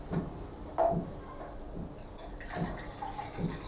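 Fresh grape juice being poured from a juicer jug into a glass: a faint liquid trickle with a few light knocks and clinks of the jug and glass.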